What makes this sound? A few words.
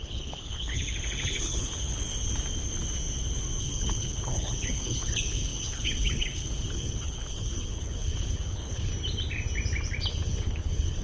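birds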